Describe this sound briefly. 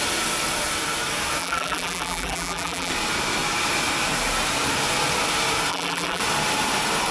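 Horse-powered sawmill machinery running: the water-cooled saw and belt-driven shafting make a steady whirring hiss.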